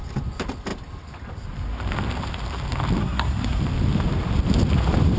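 Car driving along a gravel road, heard from a camera held out of the side window: a low rumble of tyres on gravel and wind on the microphone, getting louder from about halfway through, with a few sharp clicks near the start.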